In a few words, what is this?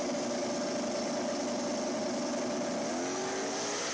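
drag car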